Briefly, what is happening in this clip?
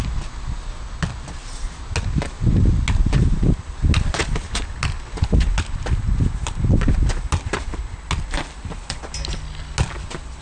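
A football being kicked and bouncing on an artificial pitch: sharp knocks at uneven intervals.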